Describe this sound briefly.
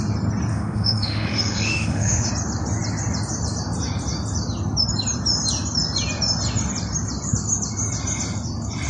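A chorus of small birds chirping in quick, high series, going on throughout with many overlapping calls, over a steady low background rumble.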